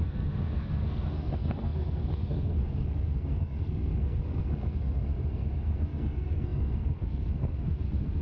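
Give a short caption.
Falcon 9 first stage's nine Merlin engines heard from the ground during ascent as a steady, deep rumble.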